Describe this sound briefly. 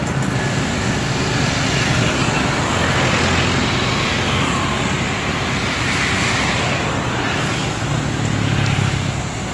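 Road traffic passing close by, several vehicles sweeping past one after another, over the steady running of a CAT 320D excavator's diesel engine as it digs and loads a dump truck.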